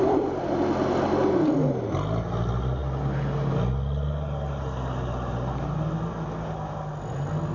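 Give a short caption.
Off-road racing 4x4 engines revving hard, the engine note rising and falling again and again under load.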